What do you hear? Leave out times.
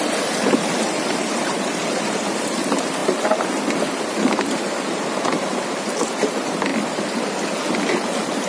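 Fast, choppy river water rushing and splashing around a wooden raft.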